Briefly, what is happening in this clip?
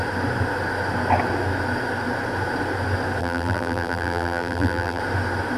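Beechcraft King Air's twin Pratt & Whitney PT6A turboprops and propellers droning steadily in cruise, heard inside the cockpit as a constant hum with airflow noise.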